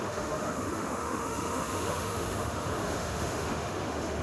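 Little Puffer miniature steam train running: a steady, even rumble.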